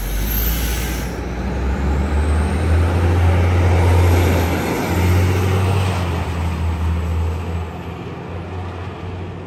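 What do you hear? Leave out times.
MCI D-series commuter coach idling at the curb.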